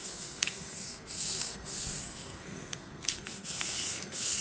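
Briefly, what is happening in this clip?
Hands rubbing and pressing across cardstock, smoothing a freshly glued paper pocket flat onto the page: several short swishes of skin on paper.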